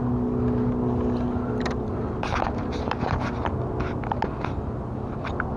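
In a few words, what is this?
trolling motor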